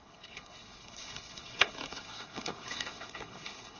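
Light handling knocks and clicks, one sharper about one and a half seconds in and a few smaller ones after, over a steady background hiss.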